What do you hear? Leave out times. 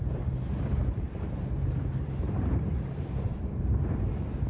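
Wind buffeting the microphone aboard a tour boat, over a steady low rumble from the boat's engine and the sea.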